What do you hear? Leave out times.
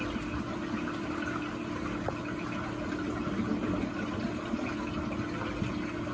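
Saltwater reef aquarium running: a steady rush of water spilling into the overflow.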